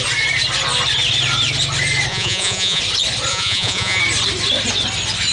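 Many caged songbirds chirping and whistling in short, overlapping calls, over a steady low hum.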